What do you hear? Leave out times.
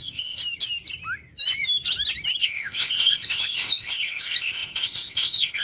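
Oriental magpie-robin singing loudly and without let-up: a dense stream of rapid whistled notes, chattering and clicky notes, running through a varied repertoire.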